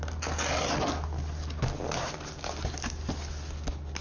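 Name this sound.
packing tape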